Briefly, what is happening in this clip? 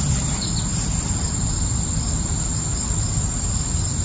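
A steady, unbroken high-pitched insect chorus, with a faint low rumble beneath it.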